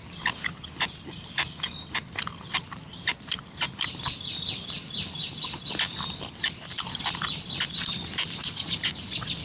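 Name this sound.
chewing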